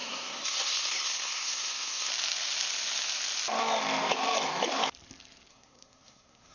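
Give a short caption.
A single sharp knife cut through aubergine onto a wooden chopping board.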